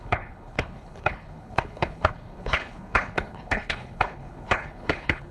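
Hands clapping, a quick, uneven string of sharp claps at about three a second.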